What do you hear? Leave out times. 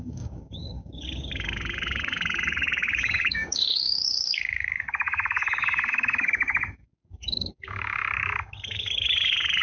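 Canary singing: long rolling trills broken by whistled, gliding phrases.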